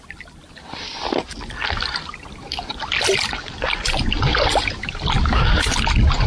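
Shallow lake water splashing and sloshing around shoreline rocks as a stringer of crappie is handled, with many short clicks and knocks from the handling. From about five seconds in, a heavy low wind rumble on the microphone is the loudest sound.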